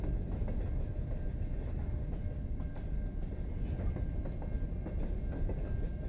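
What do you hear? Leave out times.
CN freight train's covered hopper cars rolling past on jointed track.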